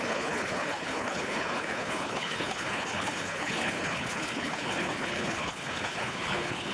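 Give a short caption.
Class 08 diesel shunter hauling a rake of hopper wagons slowly past, its engine running under the rumble of the wagons rolling by, with wheels clicking over the rail joints.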